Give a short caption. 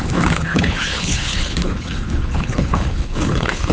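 Water sloshing against a Hobie pedal kayak's plastic hull.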